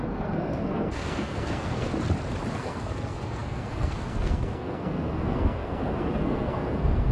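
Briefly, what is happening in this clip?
Rushing whitewater of a class II river channel around a kayak, with splashing paddle strokes and wind on a GoPro's microphone.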